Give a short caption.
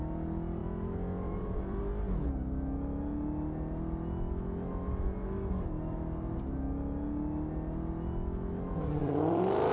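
Supercharged 6.2-litre Hemi V8 of a Dodge Challenger SRT Super Stock accelerating hard.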